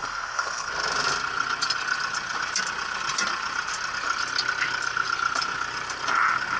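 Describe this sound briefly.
Small Multicar utility truck's engine running and pulling away, mixed with city street traffic.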